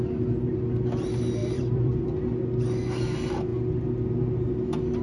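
Self-checkout bill acceptor's motor whirring twice, each time for under a second, as it draws in a dollar bill, over a steady machine hum. A rapid clatter begins near the end as the machine starts paying out change.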